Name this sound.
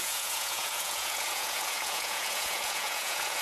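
frying onions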